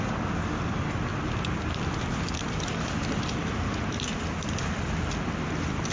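Outdoor ambience: a steady low rumble with scattered small clicks and crackles, a denser run of clicks about six seconds in.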